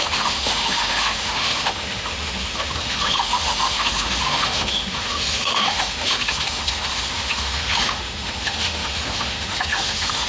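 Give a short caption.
Tap water running onto stainless steel plates as they are rinsed and rubbed by hand, with frequent light clinks of the steel plates knocking together.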